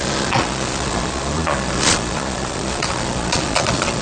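Sheets of paper being handled in a quiet room: a few faint, sharp clicks and a soft rustle, with three clicks close together near the end.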